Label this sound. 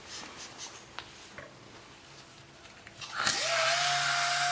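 pneumatic polisher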